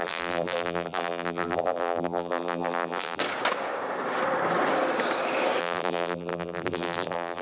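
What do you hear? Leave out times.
Skateboard wheels rolling on a hard skatepark floor and ramps, broken by many sharp clacks of the board popping and landing.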